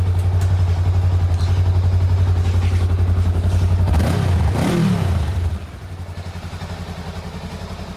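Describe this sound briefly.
Honda CMX500 Rebel's 500cc parallel-twin engine idling steadily.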